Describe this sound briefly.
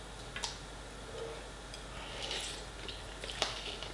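A metal spoon clicking against a paper pot noodle cup a few times as noodles are scooped out, with faint eating sounds in between.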